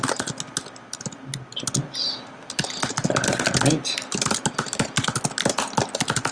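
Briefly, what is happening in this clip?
Typing on a computer keyboard: fast, irregular key clicks in bursts, broken by short pauses.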